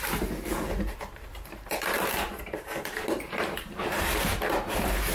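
Cardboard box being pried at by hand: irregular scraping, rustling and sharp clicks of the cardboard flaps.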